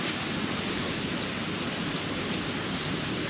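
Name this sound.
outdoor ambience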